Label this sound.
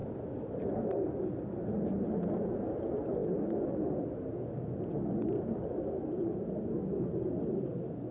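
jet aircraft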